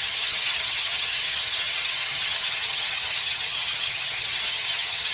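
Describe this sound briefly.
Lamb chops searing in a little oil in a hot skillet: a steady sizzle.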